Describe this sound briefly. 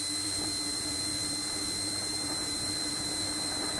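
RCExplorer Tricopter V2.5's brushless motors spinning Graupner 9x5 three-blade propellers, buzzing steadily in flight, the pitch wavering slightly.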